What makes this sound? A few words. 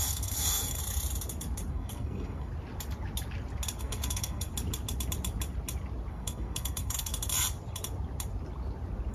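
fishing reel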